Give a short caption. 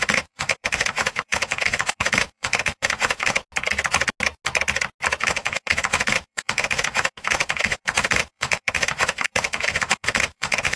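Rapid typing on a computer keyboard: a dense run of clicks broken by short pauses, starting suddenly.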